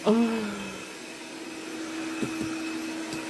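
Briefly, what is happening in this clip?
Robot vacuum cleaner running with a steady, even hum.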